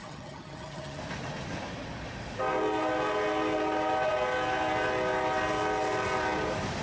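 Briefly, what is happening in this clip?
Diesel freight locomotive air horn sounding for a grade crossing.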